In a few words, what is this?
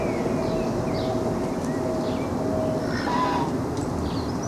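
jet airliner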